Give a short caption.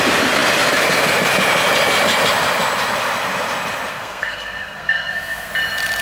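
Freight train of autorack cars rolling past close by: a steady rumble of steel wheels on rail with a regular clickety-clack over the rail joints.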